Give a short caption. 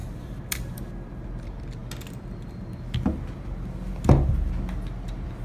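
Plastic LEGO bricks and tiles clicking and rattling as a small LEGO puzzle box is handled and its pieces are pushed and moved.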